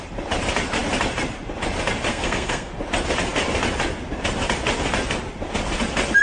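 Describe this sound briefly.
Train running past.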